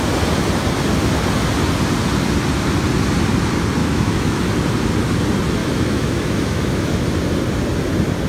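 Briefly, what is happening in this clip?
Ocean surf breaking and washing up a sand beach.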